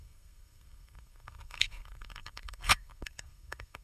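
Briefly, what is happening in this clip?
Close handling noise from a handheld camera.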